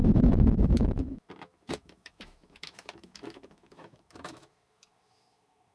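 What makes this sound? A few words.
wind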